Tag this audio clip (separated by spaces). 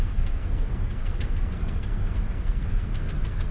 Field-Recording Wind Nature